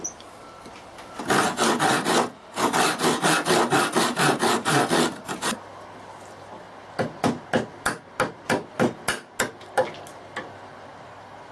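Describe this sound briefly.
Hand tools working wood.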